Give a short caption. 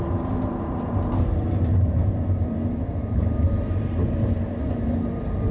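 CAF Urbos 3 tram heard from its driver's cab while running along the street: a continuous low rumble of the running gear on the rails.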